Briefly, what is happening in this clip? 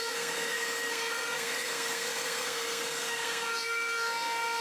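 CNC router's Makita trim-router spindle running at a steady high-pitched whine, its bit cutting into an MDF spoil board with a dry, even rasping noise.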